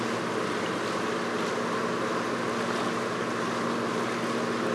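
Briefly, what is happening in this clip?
Engines of passing Rhine ships running with a steady drone over rushing water.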